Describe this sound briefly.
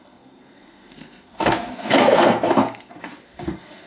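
Kitchen handling: a fridge door is opened and a plastic water jug is taken from its door shelf.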